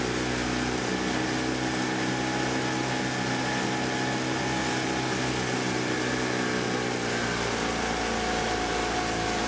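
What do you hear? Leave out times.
Outboard motor of a boat running steadily at a constant speed.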